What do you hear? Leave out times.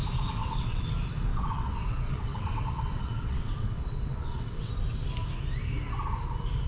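Birdsong.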